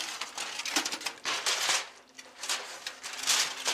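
Aluminum foil crinkling in about four loud, irregular bursts as it is peeled off a baking dish and laid aside, with a brief lull about two seconds in.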